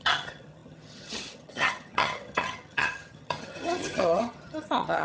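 Wooden spatula scraping and knocking against a wok as stir-fried noodles are scooped out: a series of about seven short, sharp strokes.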